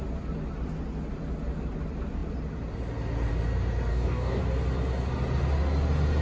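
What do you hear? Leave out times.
Interior of a 2001 Mercedes-Benz O405NH city bus on the move: a steady low engine and road rumble heard from the rear seats.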